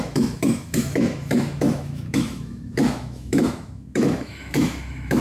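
Rapid, regular chopping blows on wood, about three strikes a second with a brief pause near the middle, from a blade cutting up felled trees and branches.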